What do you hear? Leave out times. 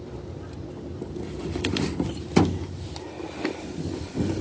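Hands handling a vinyl sticker and pressing it onto a wooden boat wall: scattered rustles, scrapes and light taps over a steady low hum.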